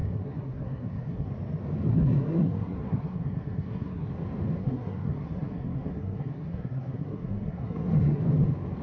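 Cummins ISL9 inline-six diesel of a NABI 40-foot transit bus running under way, a steady low drone heard inside the cabin from the rear, near the engine. It swells louder twice, about two seconds in and again near the end.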